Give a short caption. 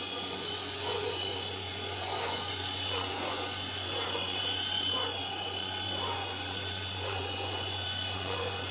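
Electric roof-seaming machine running steadily as it travels along and crimps the standing seam of steel self-supporting roof panels: a continuous motor sound with a steady high-pitched tone and a low hum underneath.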